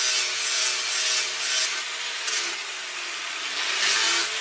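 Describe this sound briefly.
Electric angle grinder with a sanding disc running against the steel blade of a knife.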